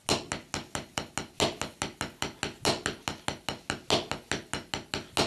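Drumsticks playing a double paradiddle on a rubber practice pad that sits on a snare drum: a steady run of crisp strokes, about five a second, with an accented stroke opening each six-note group.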